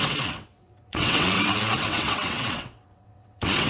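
Electric mixer grinder grinding a coarse coconut and green peppercorn chutney, pulsed in short bursts: it runs, stops, runs for nearly two seconds, stops again, and starts once more near the end.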